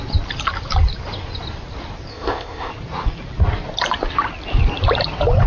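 Lake water splashing and dripping close by, in short irregular bits, with scattered low thumps.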